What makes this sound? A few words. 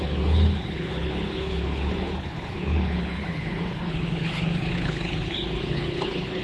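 vehicle engine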